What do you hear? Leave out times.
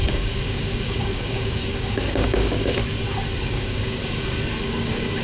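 Nitrile gloves being pulled on.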